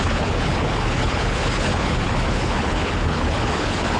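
Steady wash of waves and wind, with a deep rumble underneath and no sudden sounds.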